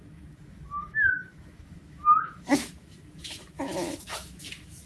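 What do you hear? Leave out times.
A husky splashing and thrashing about in a plastic tub of water, with sharp knocks.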